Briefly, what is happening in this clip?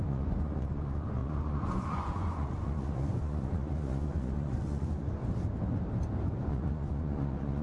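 Steady low rumble of an N700 series Shinkansen running, heard from inside a passenger car: wheel, track and air noise coming through the body.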